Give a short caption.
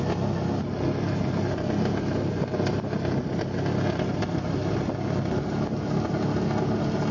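Outboard motor of a wooden dugout canoe running at speed, a loud steady drone with water rushing past the hull.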